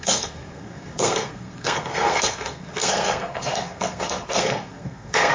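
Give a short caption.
A cat batting, pouncing on and dragging a silver-grass wand toy across wooden floorboards: irregular sharp clicks and taps of claws, paws and the plastic stick on the boards, with short rustling scrapes in between.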